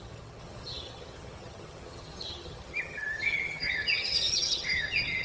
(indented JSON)
{
  "title": "Rue Alphonse Daudet, Villeneuve-sur-Lot, France - Rec 20 04 20 07h35",
  "date": "2020-04-20 07:35:00",
  "description": "mec suivant du 20/04/2020 à 07h35 effectué en XY à la fenêtre de mon studio micros DM8-C de chez Prodipe (dsl) XLR Didier Borloz convertisseur UAD Apollo 8 Daw Cubase 10 pro . Pas de traitement gain d'entrée +42Db . Eléments sonores entendus essentiellement des oiseaux quelques véhicules et des sons de voisinage",
  "latitude": "44.40",
  "longitude": "0.71",
  "altitude": "62",
  "timezone": "Europe/Paris"
}